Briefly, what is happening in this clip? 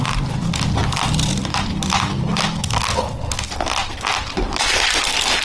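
Raw white rice being crunched between the teeth, a dense run of small cracking clicks, mixed with the rustle of a plastic bag and the patter of dry grains as a hand scoops rice out of it.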